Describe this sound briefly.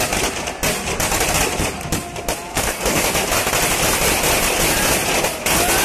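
Firecrackers packed in a burning Dussehra effigy going off in a rapid, continuous crackling barrage.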